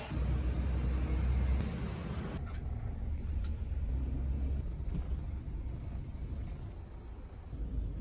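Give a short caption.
Minibus ride heard from inside the cabin.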